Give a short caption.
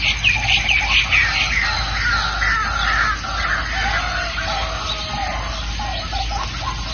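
Birds calling and chirping, faint.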